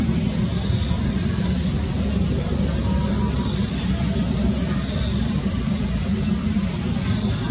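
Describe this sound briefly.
Steady insect chorus: a continuous high-pitched whine with a pulsing, trilling buzz just below it, unchanging throughout, over a low rumble.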